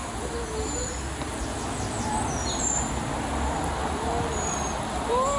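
Birds calling over a steady hiss of a small woodland stream: scattered short high chirps and a few low, hooting or cooing calls, the clearest pair near the end.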